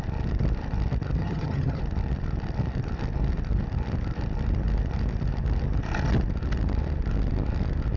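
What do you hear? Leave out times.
Steady, loud wind rush on the microphone of a camera mounted on a recumbent bicycle riding fast on a road: an even low rumble.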